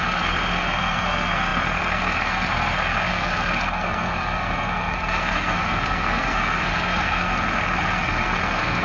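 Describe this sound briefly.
Bulk tanker truck blowing powdered lime through a hose into a Terra Gator 8103 spreader's hopper: a steady engine drone under a constant rush of air.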